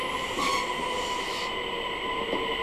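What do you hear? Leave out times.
SJ electric passenger train departing on a curve, its wheels squealing in steady high tones against the rails.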